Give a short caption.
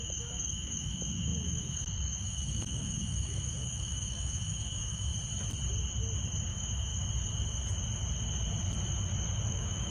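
Insects trilling steadily at two high pitches over a low rumble.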